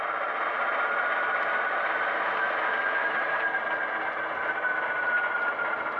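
Sound-equipped HO scale model diesel locomotive running, playing an engine drone with a whine that slowly rises and then falls back as it moves a cut of freight cars. The last of a horn blast cuts off right at the start.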